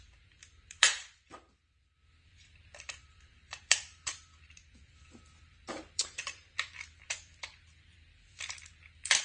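AA batteries being pressed into a plastic three-cell battery holder: a run of irregular sharp clicks and snaps as the cells are pushed against the holder's contacts and seated, some much louder than others.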